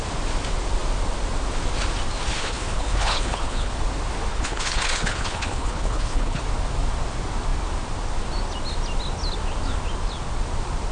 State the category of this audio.
Soundscapes > Urban